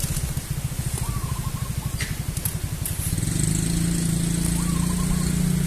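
A small engine running steadily at a distance, its hum growing fuller about two and a half seconds in, with two faint short chirps.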